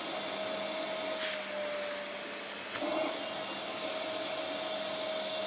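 INGCO 2000 W multi-cyclone canister vacuum cleaner running at full power: a steady motor whine over the rush of air, its nozzle sealed against a calculator that it lifts by suction. The pitch dips slightly for about a second and a half midway, then comes back up.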